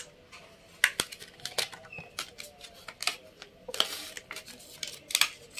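Clear plastic packaging of a RAM stick clicking and crinkling as it is opened by hand. Scattered sharp clicks, with a short rustle about four seconds in.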